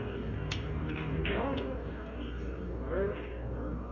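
A cue striking the ball in three-cushion carom billiards, a single sharp click under a second in, followed by a quick run of clicks as the balls hit each other over the next second. Voices murmur in the background.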